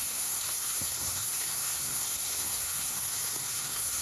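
Chopped garlic, shallots, ginger and chillies sizzling steadily in hot oil in a wok.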